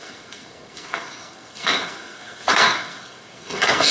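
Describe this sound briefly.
Cooking utensil knocking and scraping against cookware on the stove: scattered clinks and clatters.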